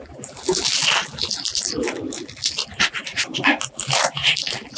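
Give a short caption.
Soft-baked cheese and corn bread roll squeezed and torn open by hand: a run of irregular crackles and rustles as the thin crust cracks and the crumb pulls apart.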